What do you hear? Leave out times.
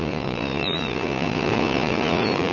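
Rough, storm-driven surf of the Sea of Azov breaking and washing up a sandy beach, the rush of water swelling and fading with each wave.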